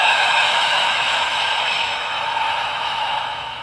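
A man's long, slow exhale through an open mouth, a breathy "ha" breath like fogging up a window, fading gradually and ending near the end. It is the out-breath of a paced breathing exercise, in for four, out for eight.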